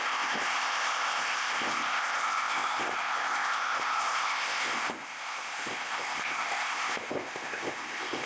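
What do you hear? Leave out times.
Farm tractor's diesel engine running steadily under load as it tows a fishing boat on its trailer up the beach.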